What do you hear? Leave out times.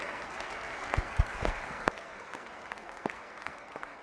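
Audience applauding.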